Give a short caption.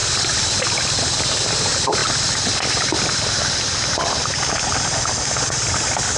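A wok of curry simmering over a wood fire, with a steady high hiss behind and light scattered clinks. Liquid is tipped in from a bowl and the pot is worked.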